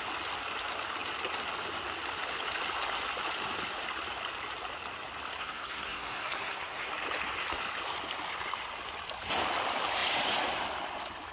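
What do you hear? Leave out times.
Steady splashing and churning of water from a dense shoal of fish thrashing at the surface as they feed.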